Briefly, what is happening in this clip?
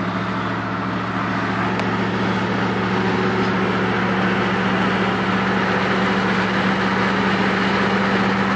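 Vehicle driving, heard from inside the cab: a steady low engine drone with road and wind rush.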